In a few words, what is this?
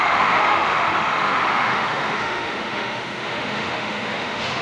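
truck engine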